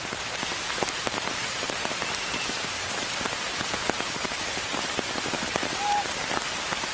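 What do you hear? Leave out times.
Steady rain falling on tree foliage, a dense even patter of drops. A few faint short chirps sound now and then through it.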